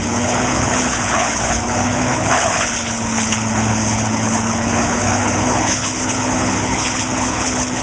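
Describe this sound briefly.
Timberwolf S426 Turbo Shredder's diesel engine running steadily at working speed, its pitch dipping briefly several times as it takes load.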